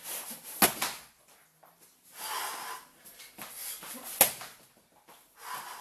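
Kicks landing on a BOB XL freestanding training dummy: two sharp hits about three and a half seconds apart, each preceded by a forceful breath.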